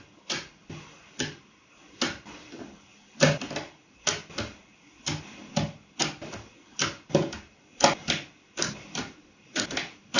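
Small neodymium magnetic balls clicking as strips of them snap onto a magnet-ball wall. Sharp, separate clicks come sparsely at first and then more often, about one to two a second, from about a third of the way in.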